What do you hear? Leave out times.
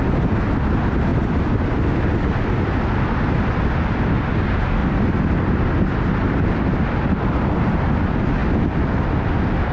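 Steady low rumble and wind noise of a moving vehicle, unbroken throughout.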